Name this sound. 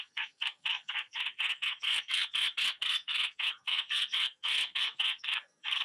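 bulbul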